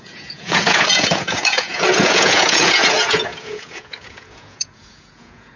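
A load of broken drywall and tile demolition debris is tipped out of a wheelbarrow onto a pile. The pieces clatter and crash down together starting about half a second in, for roughly two and a half seconds, then settle with a few small clicks.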